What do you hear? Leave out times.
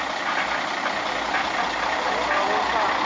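Mercedes-Benz Axor truck's diesel engine running at idle, a steady sound that grows gradually louder.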